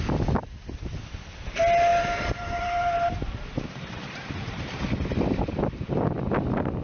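A miniature steam locomotive's whistle gives one steady blast of about a second and a half, starting about one and a half seconds in, with a rush of steam hiss. Before and after it, the wheels of the passing carriages clatter on the small-gauge track.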